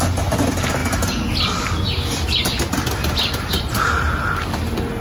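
Small birds chirping in short calls over a steady low rumble, with a few faint clicks.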